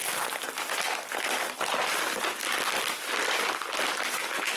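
Yellow padded shipping envelope crinkling and rustling loudly as hands handle it, in irregular surges of crackle.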